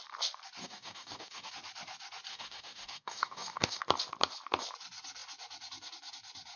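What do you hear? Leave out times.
Wet sanding on the grinder's painted cast-iron base, a soft, even scrubbing.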